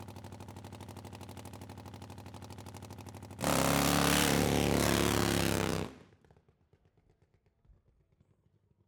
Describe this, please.
Soundscapes > Other
Wildcards Drag Race 2025